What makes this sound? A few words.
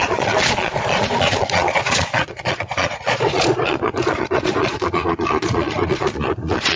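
dog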